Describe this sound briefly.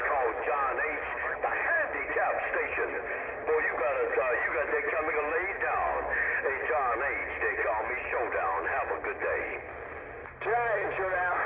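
Another station's transmission coming through the speaker of a Cobra 148 GTL CB radio: a voice with a thin, narrow radio sound that cannot be made out.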